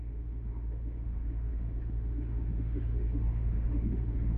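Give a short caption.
Cabin noise of a tour bus driving off-road over rough desert ground: a steady low rumble of engine and tyres.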